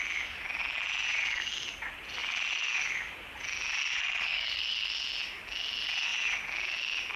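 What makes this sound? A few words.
frog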